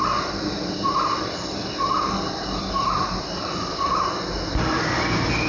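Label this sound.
insect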